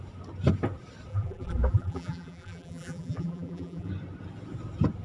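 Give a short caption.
Van cabin while reversing slowly.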